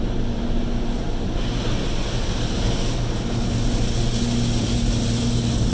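Automatic car wash heard from inside the car: a steady low rumble and hum from the wash machinery, with water and foam brushes washing over the windshield and a hiss of spray that grows louder about one and a half seconds in.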